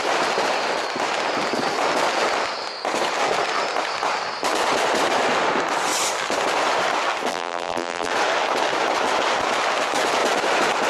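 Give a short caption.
Massed New Year's Eve fireworks going off all around: an unbroken crackle of firecrackers and bangs.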